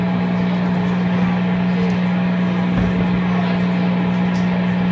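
Low, steady electrical hum from the stage's guitar and bass amplifiers and PA, with a faint knock about three seconds in.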